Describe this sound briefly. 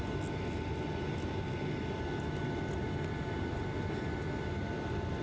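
Cabin noise of a Boeing 737-800 taxiing, its CFM56 engines at idle.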